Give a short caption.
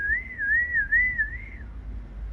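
Brown-eared bulbul calling.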